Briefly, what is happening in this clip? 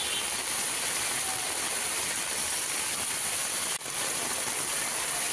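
Steady heavy rain on a flooded street mixed with the running engines of traffic stuck in the water.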